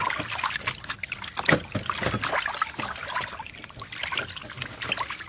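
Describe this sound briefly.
Hands washing raw chicken wings in a steel bowl of water: irregular splashing, sloshing and dripping.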